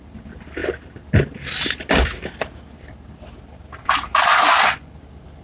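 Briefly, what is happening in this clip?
A small cardboard toy-car box being handled by hand: a few knocks and scrapes.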